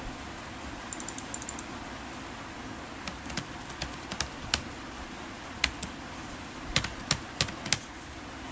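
Typing on a computer keyboard: scattered key clicks, with a quick run of light taps about a second in and a few louder clicks in the last couple of seconds.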